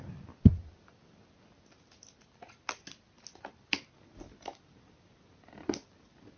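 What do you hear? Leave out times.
Scattered clicks and taps of a hard plastic toy perfume-bottle container being handled as its lid is worked open.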